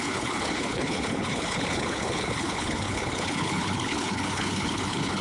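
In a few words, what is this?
combine harvester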